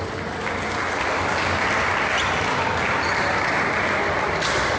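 Applause from spectators in a sports hall, swelling about a second in and running on steadily, with one sharp click near the end.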